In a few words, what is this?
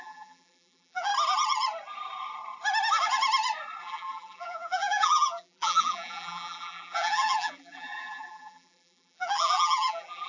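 loon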